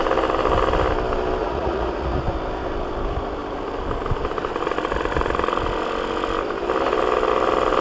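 Two-stroke engine of a Yamaha V80 fitted with a Kawasaki Ninja R cylinder block and head and an aftermarket exhaust, running while ridden, with a low rumble of road and wind noise underneath. The engine pitch falls over the first couple of seconds as it eases off, then rises again about seven seconds in as the throttle opens.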